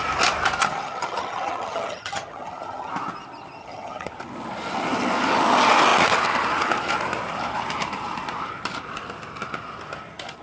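Skateboard wheels rolling on a concrete sidewalk, with a few sharp clicks near the start. The rolling grows louder to a peak about halfway, then fades.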